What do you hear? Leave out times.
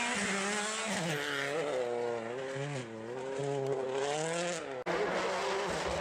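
Turbocharged World Rally Car engines revving hard through corners on a snowy tarmac stage, the engine note rising and falling again and again with throttle and gear changes.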